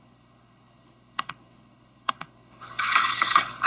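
Two quick double clicks, about a second apart, from a computer mouse or keyboard. Near the end a woman's voice starts speaking.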